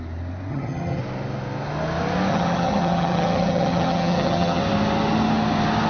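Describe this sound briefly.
A four-wheel drive's engine revving up and held at high revs as it claws up a steep, muddy, rutted hill in low range with the throttle held flat and the diff lockers engaged.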